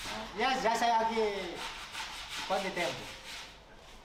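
Men's voices laughing and talking, in two stretches: one about a second long starting about half a second in, and a shorter one near three seconds.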